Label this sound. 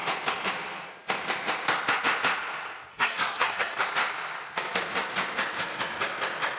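hammer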